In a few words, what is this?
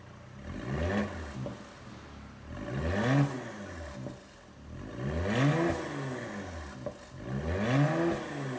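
car exhaust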